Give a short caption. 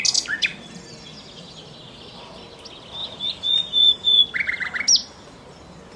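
Common nightingale (Luscinia megarhynchos) singing.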